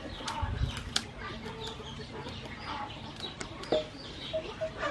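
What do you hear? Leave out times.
Wooden spatula stirring melting palm sugar in a metal wok, with scattered light clicks and scrapes, while chickens cluck in short calls in the background.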